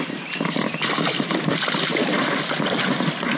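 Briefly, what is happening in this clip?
Spinning reel being cranked in uneven spurts, with irregular clicks and rattles, while a hooked golden trout is fought on a bent rod and splashes at the surface.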